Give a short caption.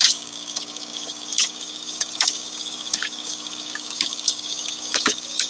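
Oil palm fruit bunches being thrown up onto a lorry bed.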